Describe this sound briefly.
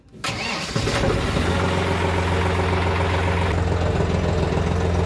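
A few light clicks.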